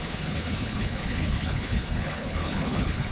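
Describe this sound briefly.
Sea Ray 320 Sundancer's twin 350 Mag MPI V8 inboard engines running steadily at low speed, a continuous low rumble.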